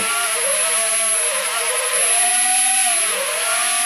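The four small electric rotor motors of an Air Hogs Millennium Falcon toy quadcopter whirring at low throttle. Their several whines rise and fall in pitch separately as the control sticks shift power between the fans to tilt it.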